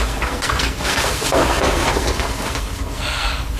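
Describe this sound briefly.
A man crying in gasping, uneven breaths, over a low steady hum.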